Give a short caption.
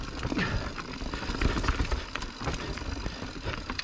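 Mountain bike riding down a rough, technical singletrack, heard from the rider's camera: tyres on dirt and rock, the chain and frame rattling with frequent knocks, over a low rumble.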